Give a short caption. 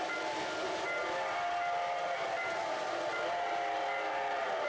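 Lionel O-gauge model steam locomotive and freight cars rolling over three-rail track with a steady rumble.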